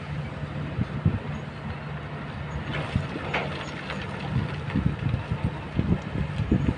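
Kobelco hydraulic excavators' diesel engines running steadily, with sharp knocks and clatter of stones as the bucket digs into a pile of loose rock, heaviest in the second half.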